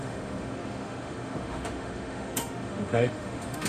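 A few faint clicks and taps of cable connectors being handled and plugged in inside a slot-machine cabinet, the sharpest about two and a half seconds in, over a steady low hum.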